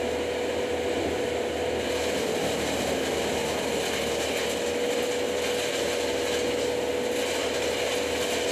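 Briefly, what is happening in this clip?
Climbing rope being pulled down hand over hand, rubbing and swishing as it runs, over a steady hum.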